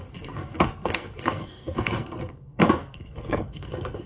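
Makeup products being rummaged through on a table: an irregular string of clicks and clatters as small items are picked up and set down.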